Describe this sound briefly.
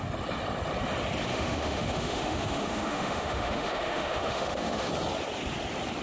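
Lake Michigan waves washing on the shore.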